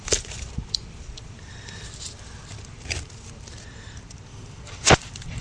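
A few soft clicks and knocks, then one loud sharp snap about four and a half seconds in, over a low rumble.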